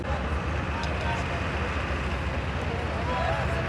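Voices of several people talking and calling out at a distance, over a steady low rumble.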